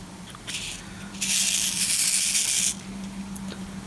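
Small resin diamond-painting drills rattling as they are handled in a tray, a short rustling rattle about a second and a half long, with a faint click shortly before it.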